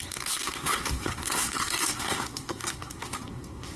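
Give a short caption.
Foil wrapper of a Panini Revolution basketball card pack being torn open and crinkled.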